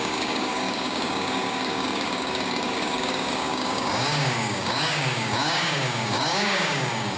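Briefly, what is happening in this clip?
HPI Baja 5T's small two-stroke petrol engine, fitted with an aftermarket tuned exhaust pipe, idling steadily.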